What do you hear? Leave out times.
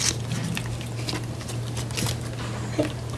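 Kitten chewing and licking food: faint, irregular small wet clicks and crunches.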